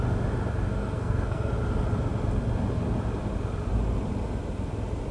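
Yamaha FZ-25 motorcycle on the move: its single-cylinder engine running at a steady pace under a low, even rumble of road and wind noise.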